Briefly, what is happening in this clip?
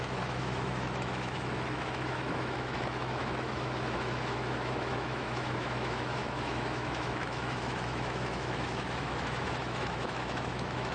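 1949 American LaFrance aerial ladder truck's engine running steadily at cruising speed, heard from the cab, with a constant low hum under loud wind and road noise.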